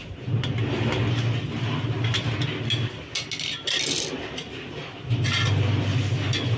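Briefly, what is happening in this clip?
Clinks and taps of the metal tubes and brackets of a satellite dish mount being handled and fitted together, with a few sharper knocks.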